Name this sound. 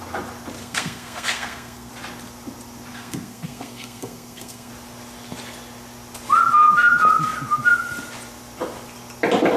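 hand tools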